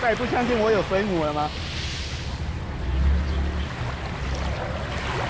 杉福漁港, Liuqiu Township - Small beach
Small beach, Sound of the waves, Diving Exercises
Zoom H2n MS+XY
Pingtung County, Taiwan, 1 November 2014